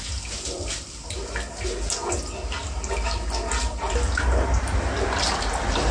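Wooden spoon stirring ogbono soup thinned with chicken stock in a large non-stick pot: wet sloshing and stirring of the thick liquid, with scattered light clicks of the spoon against the pot.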